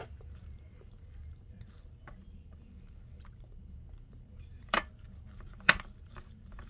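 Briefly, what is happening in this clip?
Close-miked eating sounds: wet chewing and mouth noises of someone eating spicy noodles and pan-fried dumplings.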